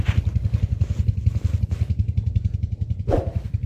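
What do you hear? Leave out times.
A steady low mechanical throb, like an engine running.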